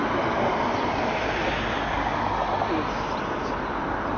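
Panavia Tornado GR4's twin RB199 turbofan engines running steadily at low taxi power, heard from a distance as an even rushing jet noise.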